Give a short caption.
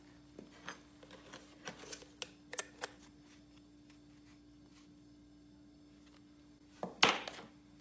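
Scattered light knocks and clicks from handling a cordless drill and a thick oak barrel head on a plywood workbench.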